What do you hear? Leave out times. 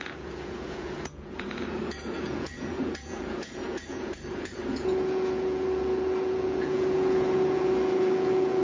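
Steel plate held against a motor-driven grinding wheel.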